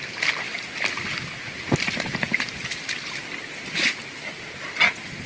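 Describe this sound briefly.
Flat-coated retrievers splashing and moving about in a shallow muddy puddle: a run of short, irregular splashy and snuffly noises.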